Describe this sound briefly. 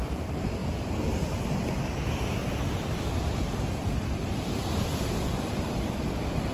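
Rough sea surf breaking and crashing against a concrete seawall, with wind buffeting the microphone.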